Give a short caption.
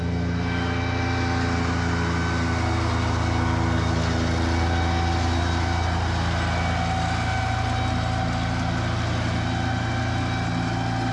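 Tractor engine running steadily at an even speed, a low drone with a thin steady whine above it.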